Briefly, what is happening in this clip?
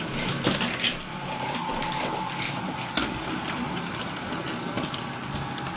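Small electric motors of battery-powered Brio toy trains whirring steadily on wooden track, with a few sharp clicks of wheels and wagons on the track.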